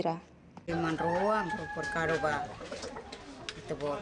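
A rooster crowing once, about a second in: one drawn-out call lasting under two seconds that rises and then tails off.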